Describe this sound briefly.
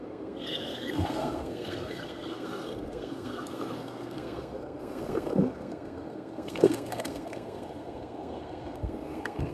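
Spinning reel being cranked to retrieve a lure.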